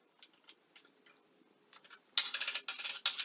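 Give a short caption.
A magnetic-base drill press boring through a stack of tacked-together steel flat bar.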